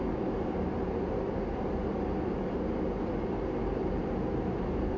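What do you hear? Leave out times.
A steady machine hum with an even rushing noise, unchanging throughout, such as a fan or motor running.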